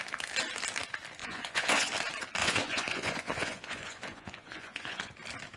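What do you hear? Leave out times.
Plastic bag and packaging crinkling and rustling with many small crackles as a hand rummages in it for a packaged fuel line kit.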